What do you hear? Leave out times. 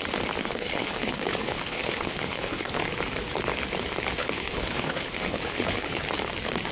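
Steady rain pattering, a dense crackle of many close drops.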